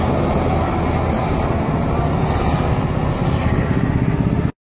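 Helicopter flying overhead: a loud, steady rotor and engine drone with a strong low hum that cuts off suddenly near the end.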